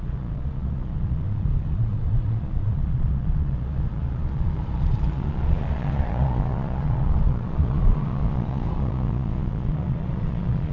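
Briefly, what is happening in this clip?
Riding noise of a bicycle on an asphalt bike path: a steady rumble and hum, with traffic on the road alongside swelling and fading.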